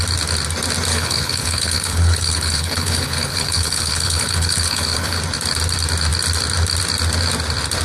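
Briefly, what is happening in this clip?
Custom CoreXY 3D printer printing a Benchy at high speed (around 600 mm/s with 80k acceleration): its stepper motors and belts buzz and whir in quick, constantly changing bursts as the print head darts back and forth, over a steady low hum.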